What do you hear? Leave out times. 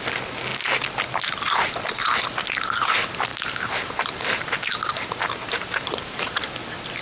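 Close chewing of Reese's Peanut Butter Puffs cereal: irregular crunches of the puffs between the teeth.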